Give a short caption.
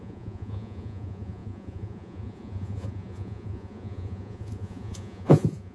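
Steady low mechanical hum.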